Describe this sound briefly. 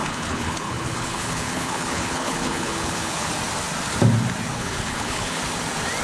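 Gas grill hissing steadily as snakehead fillets are laid on the hot grates.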